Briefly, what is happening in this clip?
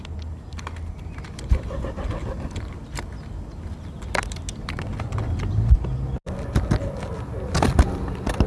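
Great tits pecking at seeds in a plastic feeder: scattered sharp taps and clicks from beaks and claws.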